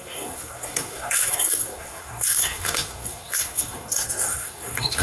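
Irregular light metallic clicks and ticks from the internal shift parts of a Whirlpool washing machine transmission as they are turned by hand into the spin position, lifting the pinion.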